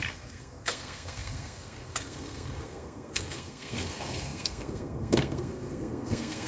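Camera handling and footsteps of someone moving through the garden: a handful of soft clicks and knocks over a faint low rumble.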